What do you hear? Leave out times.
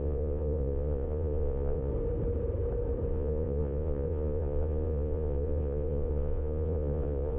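Steady rush of wind and road noise on a camera mounted under a racing bicycle's handlebars at speed: a continuous low rumble with a constant hum running through it.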